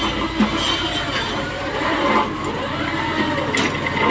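Steady drone of a fishing boat's engines and deck machinery, with a few short knocks from work on deck.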